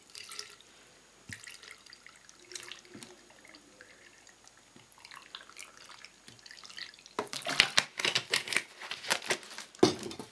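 Water dripping and trickling into a glass jar packed with carrot pieces, with scattered light clinks, then a run of louder knocks and clatter in the last few seconds.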